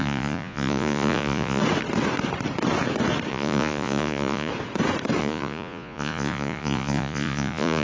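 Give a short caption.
Fireworks display going off: rapid, overlapping bangs and pops from bursting aerial fireworks, continuing with only a few short lulls.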